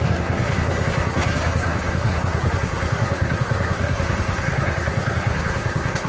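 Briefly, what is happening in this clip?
Lucas swingblade sawmill's engine running at full throttle as the circular blade saws through the log.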